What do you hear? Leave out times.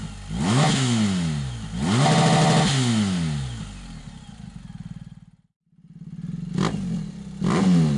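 2019 BMW R 1250 GS boxer-twin engine revved repeatedly at standstill through aftermarket Dominator silencers: an HP7.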